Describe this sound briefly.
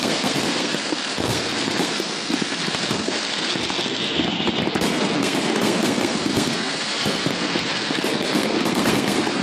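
Aerial fireworks display at full barrage: many shells bursting in quick succession, a dense, unbroken run of loud bangs.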